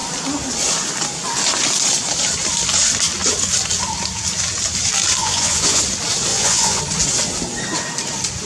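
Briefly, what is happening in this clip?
Outdoor forest ambience: a high, pulsing buzz that swells a few times.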